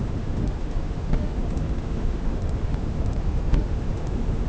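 Computer mouse clicking several times, short faint paired clicks, over a steady low background noise.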